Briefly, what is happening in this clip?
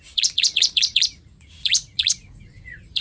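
A ciblek (prinia) singing.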